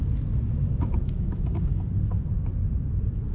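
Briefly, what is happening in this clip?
Steady low rumble of wind buffeting the camera's microphone, with a few faint clicks; in the last moment a cat gives a short meow.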